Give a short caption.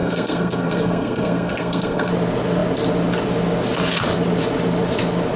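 Computer keyboard keys tapped in an irregular run of faint clicks.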